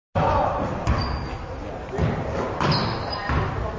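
Silent for a moment at the start, then a basketball game on a hardwood gym floor: several thuds of the ball bouncing, with short high sneaker squeaks and players' and spectators' voices.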